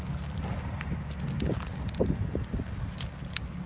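Steady low wind rumble on the microphone outdoors, with scattered light clicks and rustles of handling.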